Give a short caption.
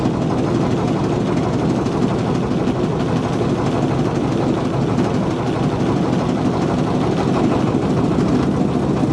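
Boat engine running at a steady pace, an even low drone.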